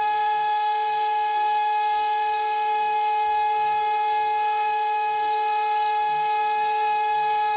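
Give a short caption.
Fire station alarm siren winding up.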